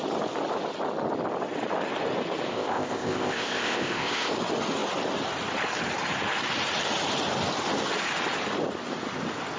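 Small waves washing up a sandy beach, a steady rushing surf with slow surges, one swelling louder about six and a half seconds in. Wind rumbles on the microphone underneath.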